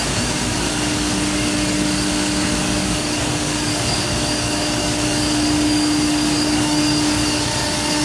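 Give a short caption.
Multi-spindle CNC router running as it cuts melamine-faced particleboard panels. It makes a steady machine noise with a constant hum and a high whine that swell and fade slightly.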